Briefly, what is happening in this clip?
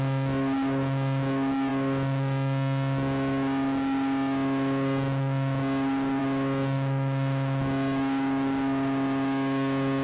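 Propeller airplane engines running at steady power during takeoff: a loud, even drone that holds one pitch, with a low note that wavers in and out.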